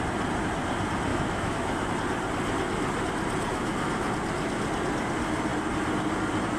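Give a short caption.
Itema R9500 rapier weaving loom with a jacquard head running at full speed: a loud, steady, fast mechanical clatter of a weaving machine in production.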